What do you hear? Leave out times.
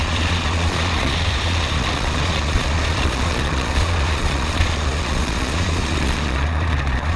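Freefall wind buffeting a helmet-mounted camera's microphone: a loud, steady rushing roar, heaviest in the low end.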